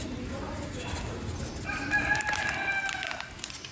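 A bird calling once in the background: one held, pitched call of about a second and a half, starting about two seconds in and dropping slightly at the end. Faint papery crinkles of a spice packet being shaken over the bowl come near the end of the call.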